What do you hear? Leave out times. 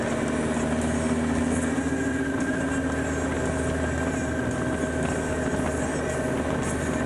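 BMW K1600 GTL motorcycle's inline six-cylinder engine running steadily at cruising speed, with wind and road noise around the bike.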